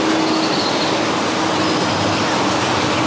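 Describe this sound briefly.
Outdoor ambience: a steady hiss with a faint low hum underneath and scattered faint bird chirps.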